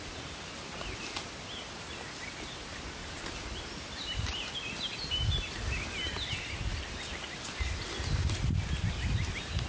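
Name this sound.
goat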